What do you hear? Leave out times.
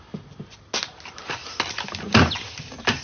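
Irregular small clicks and knocks of a pump hose connector being fitted onto a valve extender on a scooter tyre valve.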